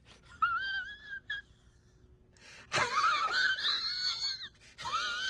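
High-pitched, wavering wheezing squeals that wobble up and down in pitch, in three bouts: a short one early, a louder, longer one about three seconds in, and another near the end.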